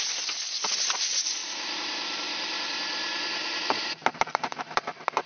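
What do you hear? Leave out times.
A compressed-air blow gun hisses loudly as it blasts rust and dirt off the top of a steel gas tank around the fuel sender.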